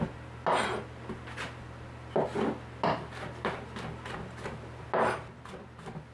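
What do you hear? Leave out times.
Chef's knife slicing brown mushrooms on a cutting board: about ten sharp, unevenly spaced knocks of the blade hitting the board, with softer cutting and scraping between them.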